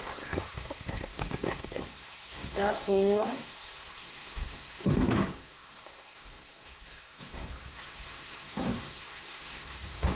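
Marinated beef frying in a pan, a steady sizzling hiss. A loud thump about four and a half seconds in and a few lighter knocks come from kitchen handling.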